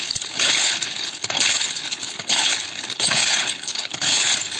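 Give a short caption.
Crushed-stone ballast being packed under a railway sleeper with hand tools.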